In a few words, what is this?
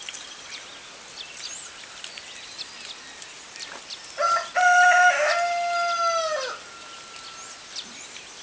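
rooster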